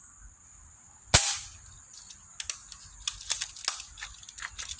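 Daisy Buffalo Bill lever-action BB gun firing once, a single sharp crack a little over a second in, followed by several lighter clicks.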